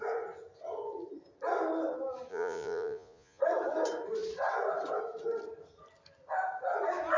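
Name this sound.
dog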